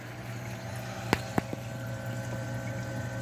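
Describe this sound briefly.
Saltwater aquarium sump running.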